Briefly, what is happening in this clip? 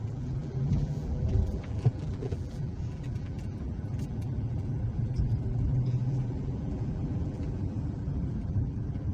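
Inside a car driving slowly: the engine and road noise make a low, steady hum that grows a little louder over the stretch.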